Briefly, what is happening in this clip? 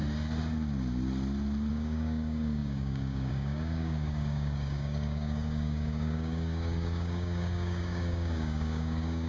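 Engine of a side-by-side UTV heard from on board, running steadily at low speed, its pitch dipping and rising again several times as the throttle is eased off and reapplied.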